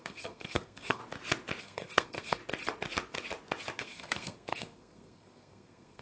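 A tarot deck being shuffled by hand: a rapid, uneven run of card-on-card slaps and flicks, several a second, that stops about five seconds in.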